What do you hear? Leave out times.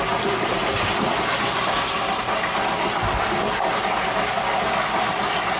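Crumb-coated yellow perch fillets frying in hot oil: a steady sizzle dotted with small crackling pops, over a faint low hum.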